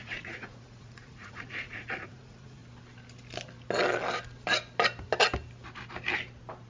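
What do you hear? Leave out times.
Kitchen knife slicing and chopping fresh tomatoes on a wooden cutting board: scattered cuts.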